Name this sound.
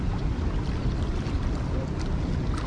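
water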